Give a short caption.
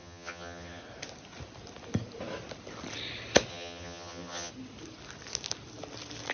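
Blue slime packed with white foam beads being squeezed and kneaded in the hands: faint, scattered crackles and clicks as the beads are pressed.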